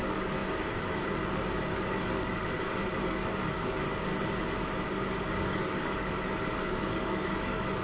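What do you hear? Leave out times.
Steady low hum and hiss with a few faint constant tones, unchanging throughout: workbench room tone, with no distinct event.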